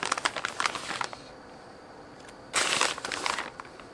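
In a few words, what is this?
plastic bag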